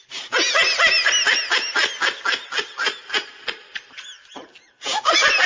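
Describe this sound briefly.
High-pitched giggling laughter.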